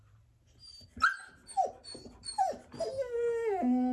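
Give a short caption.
English cream golden retriever puppy crying alone in its crate.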